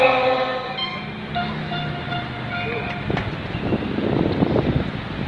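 A loud voice through a handheld megaphone holding a long shout or chant for about a second and a half, then fading into the general noise of a street march crowd.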